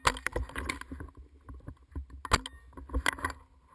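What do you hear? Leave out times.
Paintball markers firing.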